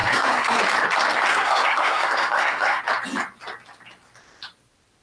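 Audience applauding, thinning to a few scattered claps and dying out about three and a half seconds in. A short low thump sounds at the very start.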